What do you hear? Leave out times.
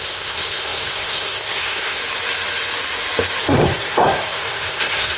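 Ground beef frying and sizzling in olive oil in a steel pot, starting to brown, while a utensil stirs and breaks it up, scraping and knocking against the pot.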